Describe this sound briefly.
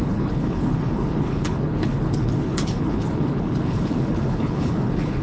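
Steady low rumble of an Airbus A330-900neo's economy cabin in cruise flight, airflow and engine noise holding an even level.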